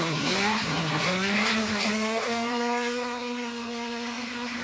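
Rally car's engine running hard at high revs, its pitch dipping and climbing back twice in the first second or so, then held on one steady high note for the rest.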